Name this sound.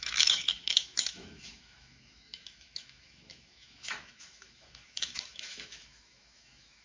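cat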